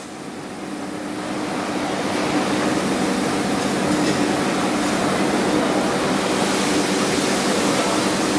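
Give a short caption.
Steady hiss and constant hum of TIG welding on a steel pipe.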